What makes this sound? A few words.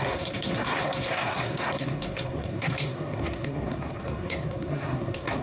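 frying oil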